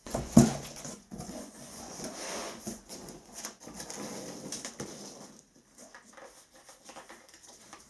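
A cardboard box set down on the floor with a single heavy thump about half a second in, followed by irregular rustling, scraping and light clatter of cardboard and polystyrene packing peanuts as things are pulled out of it.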